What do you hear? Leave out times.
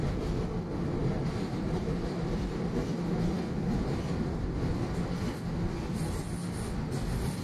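Kobe Electric Railway three-car train running at speed, heard from inside the driver's cab: a steady rumble of wheels over the rails and joints.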